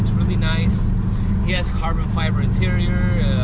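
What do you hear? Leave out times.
Dodge Charger engine running, heard from inside the car.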